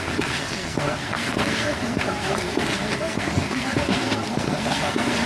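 Footsteps on concrete at a steady walking pace, about one or two sharp steps a second.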